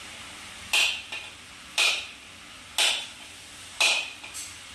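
A kitchen knife striking a whole coconut's hard shell to crack it open: five sharp knocks about one a second, some followed by a smaller knock. The knife stands in for a cleaver.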